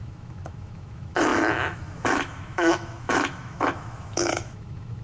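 A quick run of about six fart sounds, short rough blasts spaced roughly half a second apart, the first the longest.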